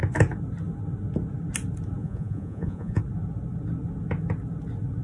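A few light, scattered taps and clicks of a clear acrylic stamp block being inked on an ink pad and pressed onto a paper envelope, the sharpest about one and a half seconds in, over a faint low hum.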